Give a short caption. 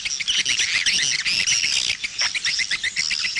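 Swiftlet lure call recording: a dense, unbroken twittering of many rapid swiftlet chirps, the 'outside' call played from a swiftlet house to draw edible-nest swiftlets in.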